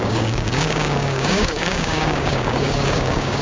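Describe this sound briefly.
Yamaha YZ125 two-stroke single-cylinder motocross engine ridden hard, its revs climbing and dropping again and again.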